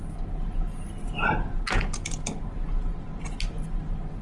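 Computer keyboard keystrokes: a quick run of four or five clicks about two seconds in, then two more clicks a little later.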